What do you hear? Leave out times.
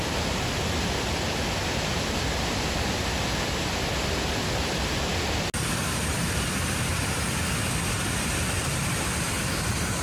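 Gooseberry Falls in high spring flood, a steady loud rush of water pouring over rock ledges, with its tone shifting suddenly a few times.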